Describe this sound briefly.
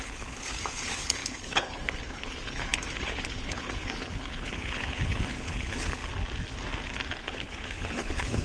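Mountain bike riding along a dirt singletrack: a continuous crunch and rumble of tyres on the trail, with scattered sharp knocks and rattles as the bike goes over bumps.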